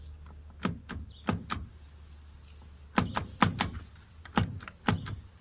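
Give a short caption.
BMW comfort access exterior door handle being pulled out and let snap back against the door about a dozen times, sharp plastic-and-metal clacks often in quick pairs, as a check that the refitted handle is seated tight.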